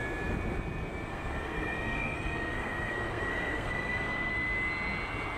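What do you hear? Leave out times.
Boeing 777-200ER's twin jet engines at take-off power through the take-off roll and lift-off: a loud, steady noise with a thin whine that rises slowly in pitch.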